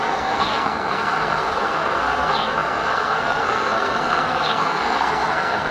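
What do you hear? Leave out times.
Hand-held propane torch burning with a steady rushing hiss.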